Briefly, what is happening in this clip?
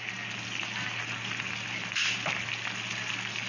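Canned baked beans in sauce sizzling in a hot oiled pan with onion.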